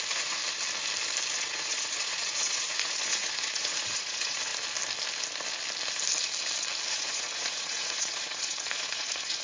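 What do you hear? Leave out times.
Green pepper pieces frying in hot oil in a frying pan.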